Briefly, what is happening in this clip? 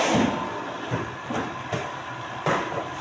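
Stacks of paper being knocked and slid on the table of a Polar 115 guillotine paper cutter: irregular sharp thumps and a couple of short sliding rustles over a steady machine hum. The cutter's air table blows too weakly, so the heavy paper drags as it is pushed.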